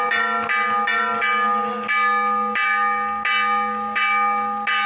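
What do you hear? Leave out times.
Two church bells in an open bell tower rung by hand in a repeated peal, the call to six o'clock Mass.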